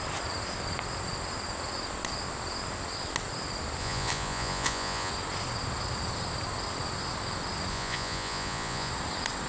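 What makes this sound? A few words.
firework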